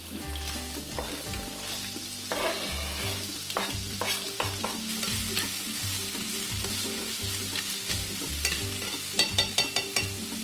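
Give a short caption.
Diced onion sizzling in hot oil in a frying pan.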